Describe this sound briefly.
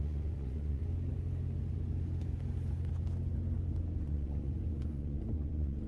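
Jet boat's engine idling: a steady low hum that holds unchanged throughout.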